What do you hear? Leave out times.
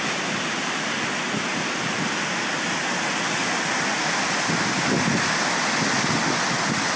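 Gullfoss waterfall: a loud, steady rush of falling water.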